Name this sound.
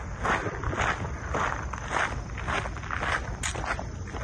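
footsteps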